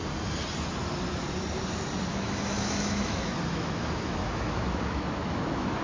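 Steady street background noise of road traffic, a low rumble with a faint hiss that swells about three seconds in.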